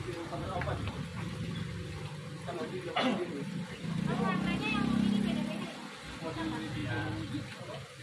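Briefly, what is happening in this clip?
Indistinct conversation among several people over a steady trickle of running water from aquarium filters and pumps, with occasional low rumbles.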